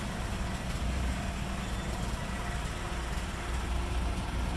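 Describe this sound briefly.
Auto-rickshaw's small engine running steadily, heard from inside the open cab, mixed with street traffic noise from a bus and other vehicles close alongside.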